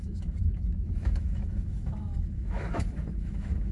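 Steady low rumble of airport apron machinery, with scattered knocks and a short clattering burst about three seconds in.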